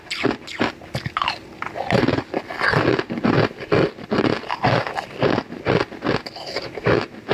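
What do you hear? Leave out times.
Close-miked biting and crunching of frozen purple ice cubes.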